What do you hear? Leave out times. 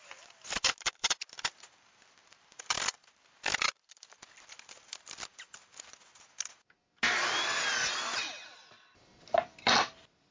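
A string of short, cut-together woodworking sounds: a cordless drill driving screws through a window frame, a power mitre saw cutting trim boards, and sharp knocks and clatter of wood.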